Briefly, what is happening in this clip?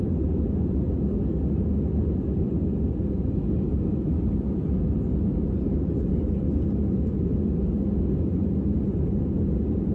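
Airbus A320-200 in the climb after takeoff, heard from a window seat inside the cabin: the engines and rushing air make a steady low rumble.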